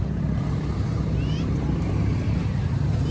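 Motorcycle street traffic running close by, a steady low engine rumble. A short rising chirp comes about halfway through.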